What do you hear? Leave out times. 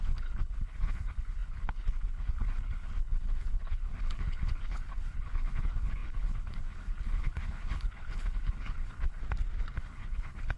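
Mountain bike riding fast down a rough dirt singletrack: wind buffeting the microphone with a steady low rumble, and a constant run of sharp clicks and rattles as the bike jolts over the bumps.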